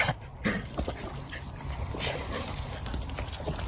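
A puppy making short dog noises as it noses at a log stump. The loudest comes right at the start, with smaller ones after it, over a low rumble.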